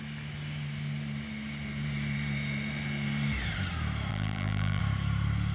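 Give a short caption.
Motorcycle engine running as the bike approaches, growing steadily louder.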